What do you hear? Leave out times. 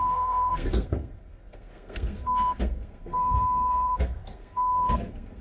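Six censor bleeps.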